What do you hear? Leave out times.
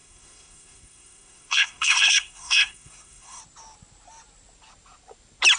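A bird calling: short, sharp calls given in quick runs of about three to seven.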